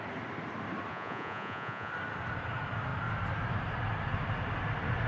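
Boeing 747-400 jet engines running with a steady rumble and a faint, slightly rising whine. About two and a half seconds in, a deep low rumble builds and the sound grows steadily louder as thrust comes up for takeoff.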